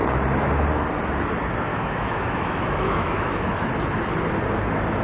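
Steady road traffic noise with wind rushing past, heard from a bicycle moving along the road.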